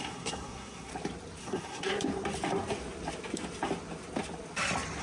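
Freshly caught live carp flapping in a wire landing net and a metal barrel: a run of irregular slaps and knocks, thickest about two seconds in and again near the end.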